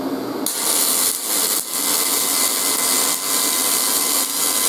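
MIG welding arc on aluminum from a YesWelder MIG-250 Pro wire-feed welder, striking about three-quarters of a second in and running as a steady, loud hiss with a few brief dips. The settings are dialed in, and the welder is pleased with the run.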